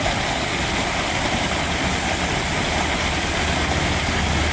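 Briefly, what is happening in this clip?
Creek water running steadily over rock ledges, with a low steady rumble underneath.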